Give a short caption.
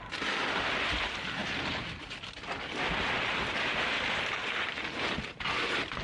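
Old asphalt shingles being scraped and pried off a wooden plank roof deck by hand tools: repeated cracks, knocks and clatters of tools and loose shingle pieces.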